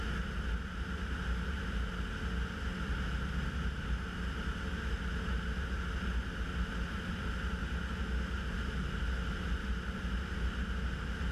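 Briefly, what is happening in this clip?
Tanarg air trike's engine and pusher propeller droning steadily at cruise power, with no change in pitch. A strong low wind rumble on the wing-mounted microphone runs underneath.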